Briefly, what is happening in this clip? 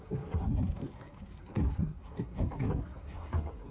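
Wind buffeting the microphone and choppy water slapping against the hull of a small boat, in uneven low surges and knocks.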